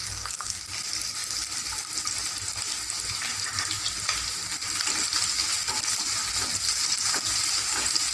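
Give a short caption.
Chopped small onions (shallots) and curry leaves sizzling steadily in hot groundnut oil in a kadai, with the scrape and tap of a wooden spatula stirring them now and then.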